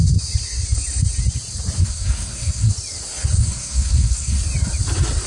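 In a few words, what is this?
wind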